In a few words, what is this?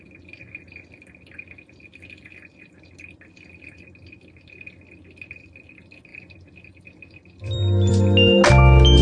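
coffee dripper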